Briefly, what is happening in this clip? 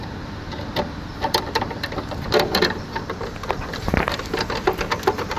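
Irregular sharp clicks and light knocks of a metal screwdriver tightening a screw on a hand push seeder's plastic seed box, metal tapping and scraping on hard plastic.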